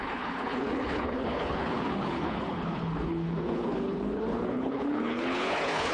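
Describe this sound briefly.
Audi RS6 Avant Performance twin-turbo V8 with an Akrapovic cat-back exhaust accelerating hard in a road tunnel, the engine note climbing in pitch. There are two pulls.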